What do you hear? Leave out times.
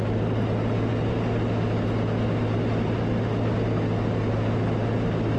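Diesel engine of a tracked earthmoving machine (crawler loader or dozer) running steadily at working revs.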